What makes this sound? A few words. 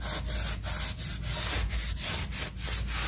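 scouring pad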